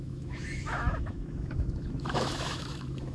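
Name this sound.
fish splashing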